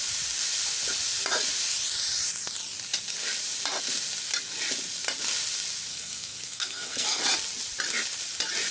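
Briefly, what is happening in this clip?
Ground meat, onions and diced vegetables frying in a hot steel wok, stirred and scraped with a metal spatula: a steady sizzle with frequent scrapes and clicks of metal on the pan.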